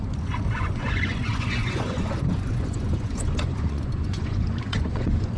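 Steady low rumble of wind and water around a fishing kayak on choppy water, with a few short knocks, the loudest near the end.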